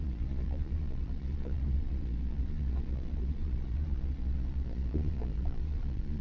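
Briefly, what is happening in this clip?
A motor cruiser's engine running steadily while the boat is under way: an even, low rumble.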